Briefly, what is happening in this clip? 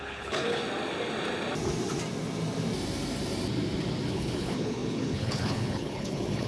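Restaurant kitchen noise.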